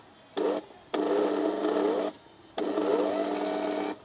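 Mixer grinder motor switched on and off by its knob, about four times: two short blips, then two runs of a second or more, its whine rising as it spins up each time. It is spinning a perforated aluminium cup fitted on top as a homemade cotton candy spinner head, in a test run that shows the head turns properly.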